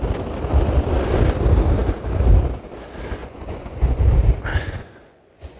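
Wind buffeting the microphone in uneven gusts over the wash of small waves breaking on the shore; the gusts drop away briefly near the end.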